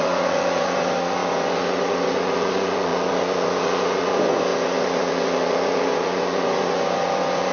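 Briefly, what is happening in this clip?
Stihl electric pressure washer running steadily, its pump motor humming with the hiss of the water jet as it sprays a slatted floor.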